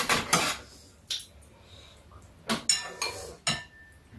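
Metal spoons and chopsticks clinking and scraping against bowls and plates: a quick clatter at the start, then a few separate clinks, one ringing on briefly.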